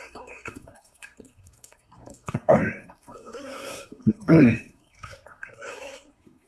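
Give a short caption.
Close-up eating sounds: wet chewing and lip-smacking in short, uneven bursts while a man eats rice and fried food by hand.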